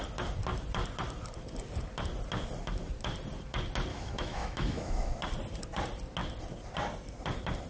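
Chalk tapping and scraping on a blackboard as words are handwritten: a run of sharp, irregular clicks, a few each second.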